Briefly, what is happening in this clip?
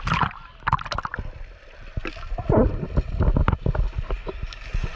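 Sea water splashing and sloshing around a camera held at the surface while swimming, with gurgling as it dips underwater; irregular splashes throughout.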